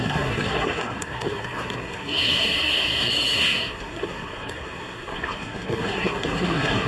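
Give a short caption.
Scuba diver breathing through a regulator, heard underwater.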